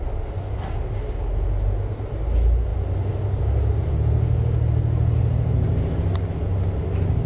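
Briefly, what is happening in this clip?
Alexander Dennis Enviro500 double-deck bus's diesel engine and drivetrain heard from inside the cabin.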